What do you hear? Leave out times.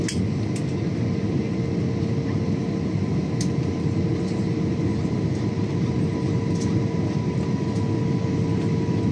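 Airliner cabin noise during the descent to land: a steady drone of engines and airflow with a constant hum, and a few light clicks.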